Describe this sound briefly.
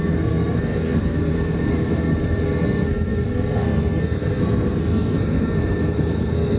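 Airbus A320 cabin noise during the climb after takeoff: the jet engines' steady drone under a haze of airflow, with several steady whining tones.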